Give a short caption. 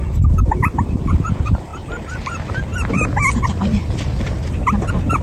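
Young puppy whimpering in many short, high-pitched squeaks that come in quick runs.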